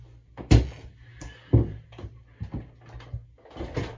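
Footsteps in wedge heels: two heavy thumps about a second apart, followed by several lighter steps.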